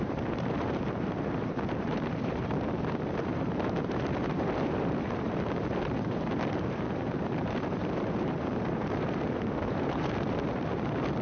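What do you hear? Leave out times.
Steady drone of a Scania heavy-haulage truck and its multi-axle low-loader moving at road speed, engine and tyre noise blended together, with wind rushing over the microphone.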